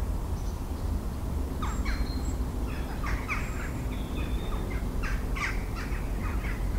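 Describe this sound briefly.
Birds calling outdoors: clusters of short, harsh calls with thinner high chirps in between, over a low steady rumble.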